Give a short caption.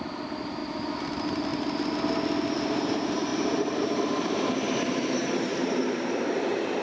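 ČD class 754 diesel locomotive pulling away under power and passing close by.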